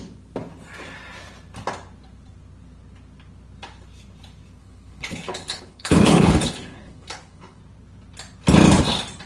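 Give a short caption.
Jonsered 625 two-stroke chainsaw being pull-started: about a dozen short pulls on the recoil starter, coming in groups with pauses between.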